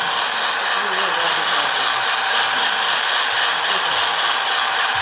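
Covered hopper cars of a model freight train rolling past on the track: a steady noise of small wheels running on the rails.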